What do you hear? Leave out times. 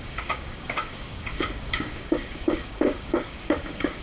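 Thick soap batter being scraped out of a plastic mixing bowl into a wooden loaf mold: irregular light clicks and taps against the bowl.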